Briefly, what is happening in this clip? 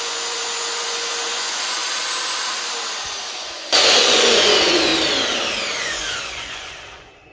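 Handheld electric paddle mixer running unloaded with a homemade steel mixing paddle over a metre long.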